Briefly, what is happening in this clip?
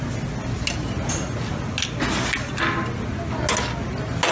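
Mussel and clam shells clicking and clinking as a serving spoon scoops them from a metal steam tray onto a plate. There are about seven irregular sharp clacks.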